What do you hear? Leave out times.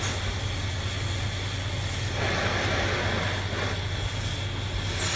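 Oxy-fuel cutting torch flame hissing steadily against a steel pipe, preheating the spot where the cut will start.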